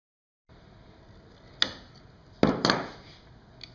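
Fret wire being clipped with fret nippers: a click, then two sharp snaps in quick succession a little before three seconds in, and a faint click near the end.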